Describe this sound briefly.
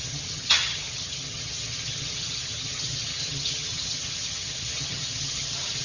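Chicken breasts searing in oil in a hot pan, sizzling steadily: the sound of a properly preheated pan.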